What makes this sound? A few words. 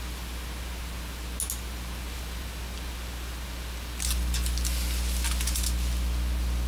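computer mouse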